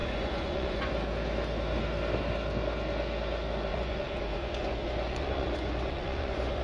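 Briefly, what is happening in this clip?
John Deere 4240S tractor's six-cylinder diesel engine running steadily under load, pulling a mounted plough through the soil.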